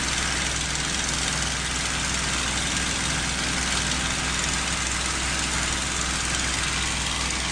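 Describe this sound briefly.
Piston fighter plane's engine running steadily in cruise flight, heard from inside the cockpit, with a steady rush of slipstream noise over it.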